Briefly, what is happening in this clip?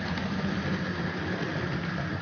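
Model railway locomotive, a streamlined A4 Pacific model hauling coaches, running along the track: a steady hum of its electric motor and the rumble of its wheels on the rails.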